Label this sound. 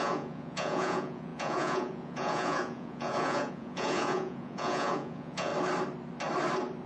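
file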